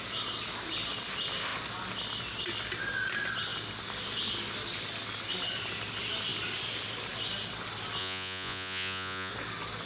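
Short high chirping calls, each stepping up in pitch, repeating about once or twice a second. A couple of light clicks come about two and a half seconds in.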